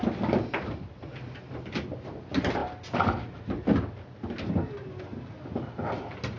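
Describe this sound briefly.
Irregular knocks, clatters and rattles of a puppy playing among household objects such as a plastic baby gate and pet toys on the floor.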